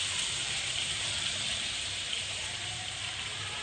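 Hot butter and oil sizzling in a karahi with a spoonful of flour just added, the first stage of a roux for white sauce. A steady hiss that slowly fades.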